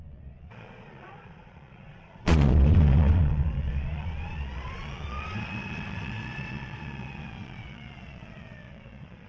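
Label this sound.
tank gun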